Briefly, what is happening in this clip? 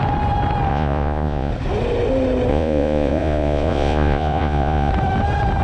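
Traxxas M41 radio-controlled speedboat's brushless electric motor whining from on board, its pitch stepping up and down with the throttle over a steady rush of water.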